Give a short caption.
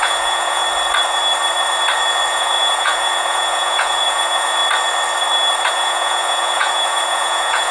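Hornby HM7000 TXS decoder's Class 66 sound profile through a small sugar-cube speaker.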